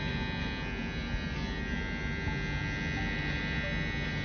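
Electric hair clippers buzzing steadily as they trim the side of a man's head.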